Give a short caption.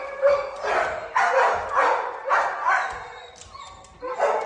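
Dogs barking and yipping repeatedly in a shelter kennel with hard tiled walls, in two runs of barks with a short lull between them.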